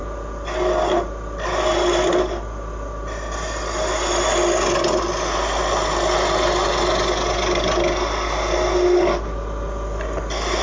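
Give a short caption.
Half-inch bowl gouge hollowing a spinning wooden box blank on a lathe: a continuous scraping cut made in repeated passes with short breaks.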